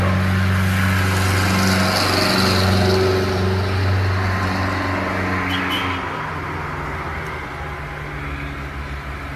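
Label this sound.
dog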